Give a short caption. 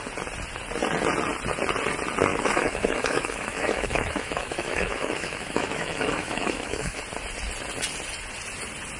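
Heavy rain falling: a steady hiss made up of many small drop impacts.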